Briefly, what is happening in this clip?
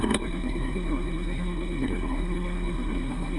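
Kawasaki Brute Force ATV engine idling steadily.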